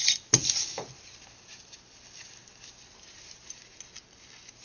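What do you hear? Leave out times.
Handling noise of a hand tool and small metal parts on a wooden table: scattered sharp clicks and knocks.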